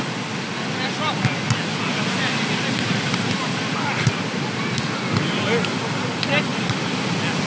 Neringos sav., Lithuania - Beach Volleyball
Recordist: Tornike Khutsishvili
Description: On the beach on a clear day. People talking, playing volleyball, waves and crickets in the background. Recorded with ZOOM H2N Handy Recorder.
29 July 2016, 16:20